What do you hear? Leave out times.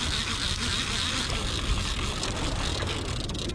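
Steady buzzing of insects, a hiss brightest in the upper range, over a constant low rumble.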